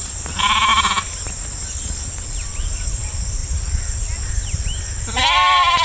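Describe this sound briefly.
Young hair sheep (lambs) in a small flock bleating: about six separate calls at uneven gaps.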